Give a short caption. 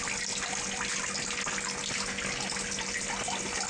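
Rainwater leaking through the ceiling, dripping and trickling steadily into plastic buckets, many small drips ticking over an even watery hiss.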